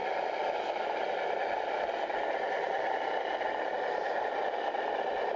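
Onboard sound module of a scale RC Kenworth truck playing a simulated diesel engine through its small speaker, running steadily with a thin, mid-pitched sound and little low end. The owner says the sound still needs some adjustment.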